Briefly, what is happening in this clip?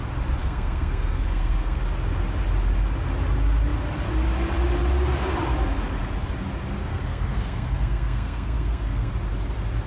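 Street traffic.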